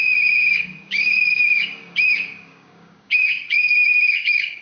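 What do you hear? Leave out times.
A whistle blown in Morse code.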